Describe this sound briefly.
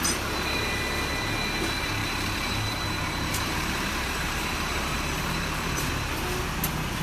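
City street traffic: a steady rumble of vehicle engines.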